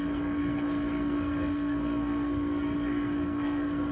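Steady electrical hum with a faint even background hiss.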